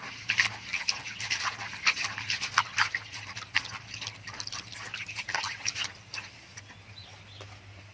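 Hands swishing and rubbing bean sprouts in a plastic basin of water, giving quick, irregular splashes and wet crackles that die away about six seconds in.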